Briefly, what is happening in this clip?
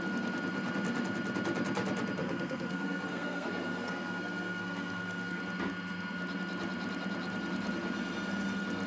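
Metal lathe running with a steady hum while its cutting tool works a steel pinion blank.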